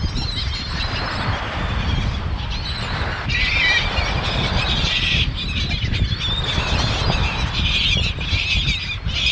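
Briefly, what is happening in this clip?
A feeding flock of gulls calling over and over, many birds at once, with wind rumbling on the microphone.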